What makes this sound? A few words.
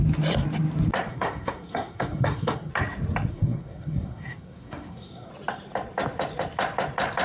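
knife chopping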